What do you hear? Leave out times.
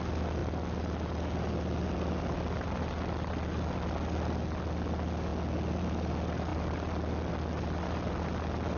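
Small high-wing propeller airplane in flight, heard from inside the cabin: the engine and propeller make a steady drone with a low hum under it and an even rush of air.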